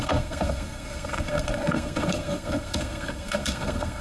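Scattered light clicks and rattles of hard plastic console trim being handled, as the four-wheel-drive shifter bezel of a Jeep Cherokee XJ is unclipped and pulled out.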